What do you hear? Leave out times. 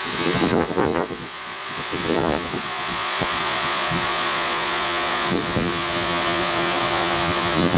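Cordless drill boring the first pilot hole through a Mercedes Sprinter van's sheet-metal roof. It starts with a few short pulses.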